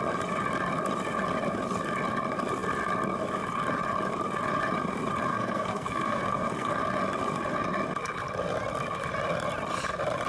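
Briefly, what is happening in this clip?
Hand-turned stone quern grinding dried maize kernels into meal: a steady rumbling grind of stone on stone.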